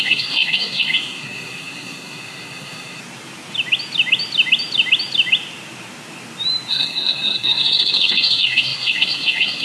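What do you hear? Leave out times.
Songbirds singing in four spells: strings of quick, high, sharp notes, some phrases ending in a fast buzzy trill. A steady low background noise runs underneath.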